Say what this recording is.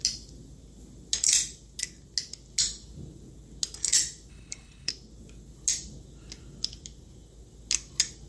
Sound effects > Objects / House appliances
FOODCook-Samsung Galaxy Smartphone, CU Garlic Press, Press Garlic Nicholas Judy TDC
A garlic press pressing garlic.